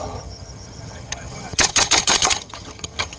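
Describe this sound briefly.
Airsoft rifle shots, sharp cracks.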